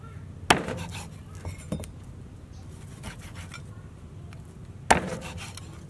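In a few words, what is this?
water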